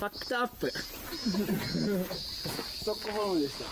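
A high-pitched insect chirr in short repeated pulses that settles into a steady, unbroken trill about halfway through, under people's voices.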